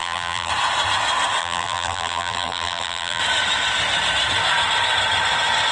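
ScaleTrains model C44-9W diesel locomotive running past on layout track: a steady mechanical clatter of its wheels and drive rolling on the rails.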